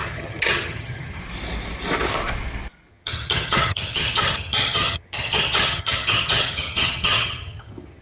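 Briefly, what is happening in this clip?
A hand saw cuts through a wooden block in back-and-forth strokes.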